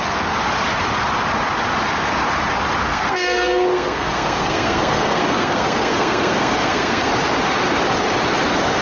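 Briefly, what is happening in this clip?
Metro-North M8 electric multiple-unit trains running through the station, with steady rolling and wheel clatter.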